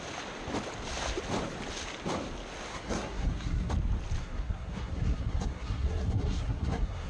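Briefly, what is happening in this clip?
River water rushing over shallow rapids around an inflatable raft.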